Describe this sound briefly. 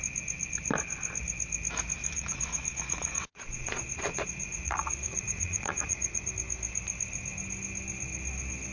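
Crickets chirping in a steady, fast-pulsing high trill.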